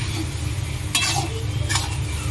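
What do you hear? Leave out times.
Perforated metal spatula scraping and clinking against a metal kadhai as egg bhurji is stirred, with frying sizzle from the pan. The scrapes and taps come irregularly all through, over a steady low hum.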